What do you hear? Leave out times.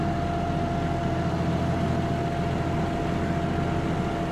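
A John Deere tractor's diesel engine runs steadily, with a steady whine over its drone.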